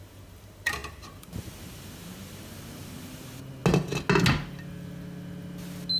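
Glass pan lid set down onto a frying pan, clinking and rattling against the rim several times in quick succession. A light clink comes about half a second in, and after the lid settles a low steady hum carries on.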